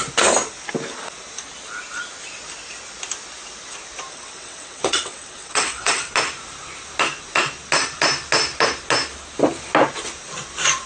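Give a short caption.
Hand tools working on a rusty scrap diesel engine: sharp metallic clinks and taps, often in quick runs of several, as a socket wrench turns on its bolts and a hammer strikes a bar against the engine block, with tools clattering as they are picked up and set down on the metal bench.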